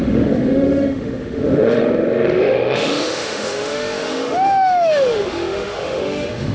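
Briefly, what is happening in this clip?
Ford Mustang GT's 5.0-litre V8 exhaust revving as the car pulls away and accelerates hard.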